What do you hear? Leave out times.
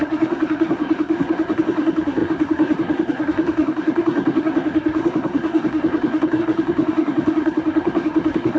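Metal lathe running with a milling cutter in the chuck, cutting dry into a block fed in on the cross slide. It makes a steady hum with a fast, even pulsing from the cutter's teeth biting the work.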